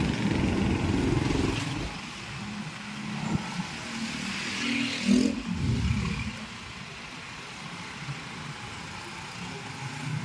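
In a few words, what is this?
vehicle horn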